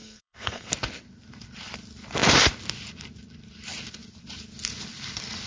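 Handling of a freshly pulled bay bolete and the moss and forest litter at its base: a few light crackles, then one short, loud tearing rustle about two and a half seconds in, and fainter rustles after.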